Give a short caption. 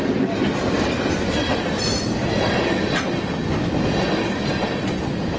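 A diesel locomotive's multi-chime air horn sounds a long, long, short, long pattern, the grade-crossing signal, as the freight train approaches.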